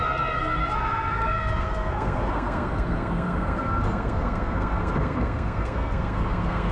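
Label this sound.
siren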